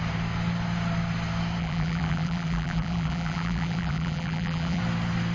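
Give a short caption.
New Holland tractor diesel engines running under load, with a trailed JF forage harvester chopping grass and blowing it into a silage trailer alongside. The result is a steady drone.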